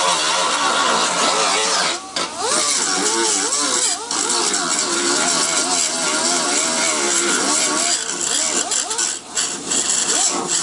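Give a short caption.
Power grinders working on the bare steel of a car's quarter panel, taking it down ahead of body filler.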